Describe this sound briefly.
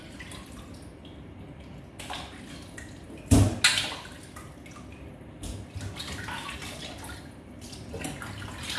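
Hands washing something in a metal basin in a stainless steel sink: water splashing and dripping, with a few sharp knocks and clatters of the basin and kitchenware.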